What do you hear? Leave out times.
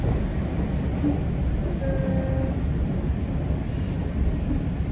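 GO Transit bilevel commuter train running at speed, heard from inside the coach: a steady low rumble of wheels on the track.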